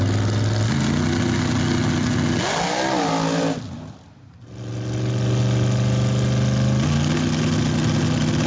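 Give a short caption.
Dirt drag race vehicles revving and launching one after another, each engine note climbing and holding in steps as it accelerates away down the strip.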